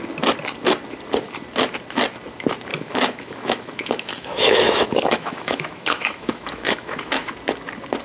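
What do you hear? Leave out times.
Close-miked eating: chewing of crunchy kkakdugi (cubed radish kimchi) with soup.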